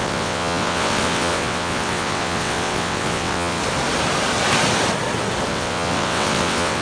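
Steady rush of ocean surf breaking on a beach, with a brief louder surge about four and a half seconds in.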